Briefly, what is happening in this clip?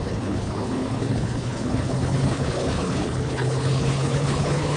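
Road traffic: a motor vehicle engine running with a hum that rises slowly in pitch, over a steady rushing noise.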